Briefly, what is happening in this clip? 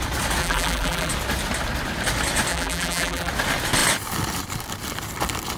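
Wire shopping cart being pushed along, its wheels rolling and the metal basket rattling steadily.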